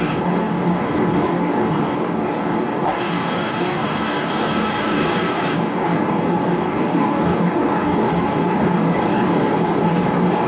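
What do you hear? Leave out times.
Skin-resurfacing laser machine running with a steady hum.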